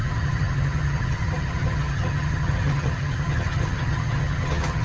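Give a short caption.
Bucket truck engine idling steadily.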